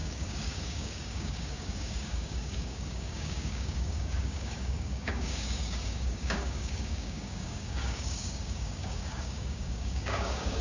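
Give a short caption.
Beef burger patties sizzling on a gas grill as they are flipped with a metal spatula over flaring flames, under a steady low rumble.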